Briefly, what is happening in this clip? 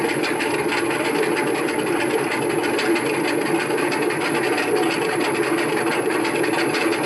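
Small electric drive motors and plastic tracks of a homemade tracked robot running, a steady grinding rattle.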